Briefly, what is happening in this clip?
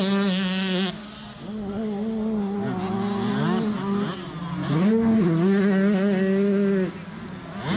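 Enduro motorcycle engines revving hard on a cross-test course, their pitch climbing, holding and dropping again and again as the throttle opens and closes. Late on, one long rising pull.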